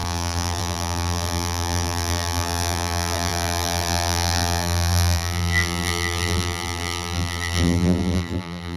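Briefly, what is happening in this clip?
John Deere 4320 tractor's diesel engine running steadily under load while pulling a field plow, growing louder as the tractor comes close and its note dropping as it passes.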